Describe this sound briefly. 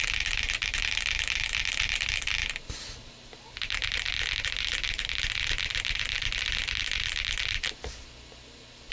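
Fast typing on a Cidoo V65, an aluminium gasket-mount 65% mechanical keyboard fitted with Quark Matte linear switches and Cherry-profile PBT dye-sub keycaps: a dense clatter of key presses. It comes in four runs.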